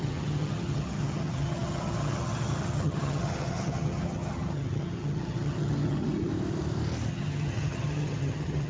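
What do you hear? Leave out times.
Street traffic heard from a moving becak: motor scooters and cars passing, over a steady rumble of road noise.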